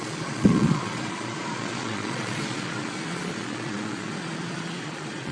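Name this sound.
otter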